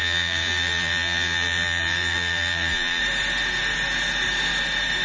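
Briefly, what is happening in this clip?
Homemade steam turbine running on a steady jet of steam: a loud, even hiss with a steady high whine, driving a belt-coupled DC motor used as a generator.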